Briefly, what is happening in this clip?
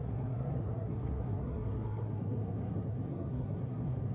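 Ikarus EAG E95 bus's diesel engine heard from inside the cabin, running steadily as the bus drives.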